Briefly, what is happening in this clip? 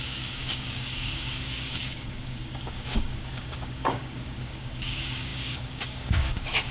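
Aerosol foam cleaner being sprayed onto a clear plastic sheet.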